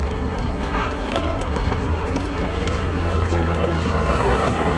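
Street traffic rumbling steadily, with car noise, heard while walking along a pavement. A brief high chirp comes about a second in.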